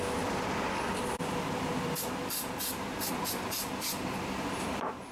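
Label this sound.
spray can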